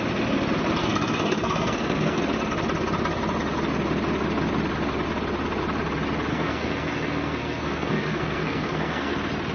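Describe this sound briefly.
Swaraj 855 tractor's three-cylinder diesel engine running at low revs as the tractor drives slowly.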